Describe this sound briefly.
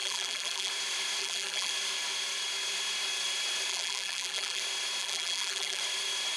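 Kenmore Elite Ovation 500 W tilt-head stand mixer running at high speed, creaming butter and sugar in its glass bowl.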